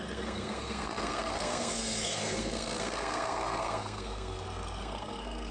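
Abrasive chop saw cutting through a tube clamped in its vise. The motor's whine rises as it comes up to speed, the disc grinds through the tube for about three seconds (loudest about one and a half seconds in), then the motor winds down in a slowly falling whine.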